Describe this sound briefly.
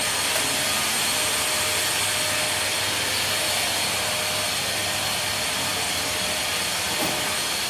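CFMOTO CForce 520S ATV's single-cylinder engine idling steadily.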